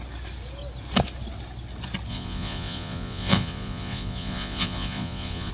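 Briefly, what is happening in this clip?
Long-handled hoe chopping into the soil of an earth bank.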